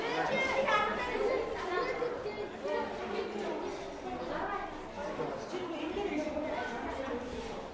National amusement park, Ulaanbaatar, Mongolei - ape game
a game in a hall where by shooting toy apes rise on coluums
children's day, opening of the amusement parc